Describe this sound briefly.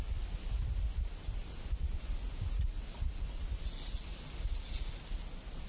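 Steady, high-pitched drone of insects calling without a break.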